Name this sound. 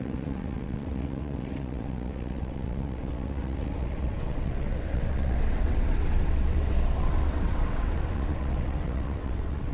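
traffic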